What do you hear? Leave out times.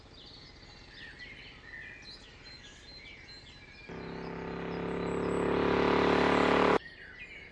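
A motorcycle engine running at a steady pitch, growing louder as it approaches.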